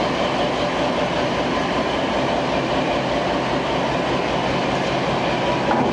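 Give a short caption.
SNCB class 80 diesel shunting locomotive running slowly past at close range.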